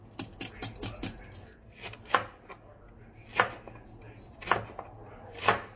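Kitchen knife slicing a peeled carrot into rounds on a wooden cutting board. A quick run of light taps comes first, then firmer chops about once a second.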